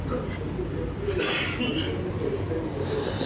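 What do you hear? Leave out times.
Stainless chopsticks stirring in a black stone pot of soup, with a few short scrapes and clicks against the pot, over a steady low background hum.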